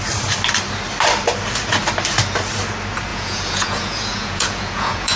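Metal spoon clinking against a ceramic bowl while stirring flour: scattered sharp clicks, the loudest a little over a second in, with a quieter stretch in the middle.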